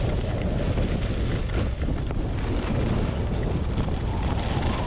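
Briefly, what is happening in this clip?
Heavy wind noise buffeting a GoPro's microphone while skiing downhill at about 40 to 50 km/h: a steady low rumble, with the hiss of skis on packed snow swelling at times.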